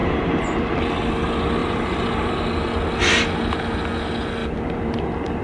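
MARC bilevel commuter train rolling past and moving away, its wheels giving a steady rumble on the rails. A short hiss cuts in about halfway through.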